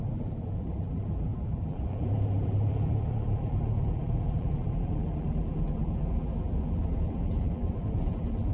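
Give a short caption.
Route bus engine and road noise heard from inside the cabin: a steady low rumble with a constant hum.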